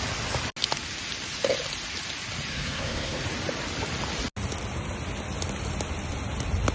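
Pork leg sizzling in a thick sauce in a metal wok over a wood fire: a steady, even sizzle with a few small crackles. It cuts out for an instant twice.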